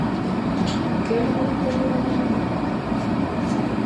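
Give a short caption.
Steady low room hum, with a few faint short clicks as a foam craft crown is handled and pressed onto the head.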